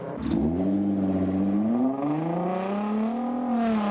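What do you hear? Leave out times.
Modified tuner cars revving and accelerating away one after another, their engine notes climbing and dropping with each gear change.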